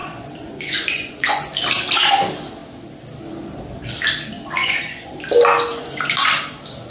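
Bath water softly lapping and splashing as a person shifts while soaking in a full bathtub: a series of irregular small splashes, the loudest about five and a half seconds in.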